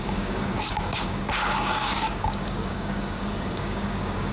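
Soft handling noises during a meal: a few light clicks about a second in, then a brief rustling scrape, like utensils or food packaging being handled.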